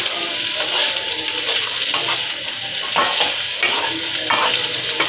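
Vegetables sizzling in hot oil in a non-stick pan as cauliflower pieces are tipped in and stirred with a wooden spatula. A steady frying hiss runs under scattered scrapes and knocks of the spatula against the pan.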